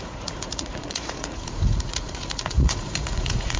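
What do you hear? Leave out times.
Wood logs burning in a metal fire pit, crackling with irregular sharp pops and snaps, and a few low thuds.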